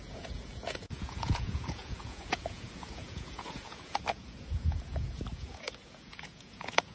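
Rottweiler gnawing on a bone: irregular clicks and cracks of teeth biting and scraping the bone, over a low rumble.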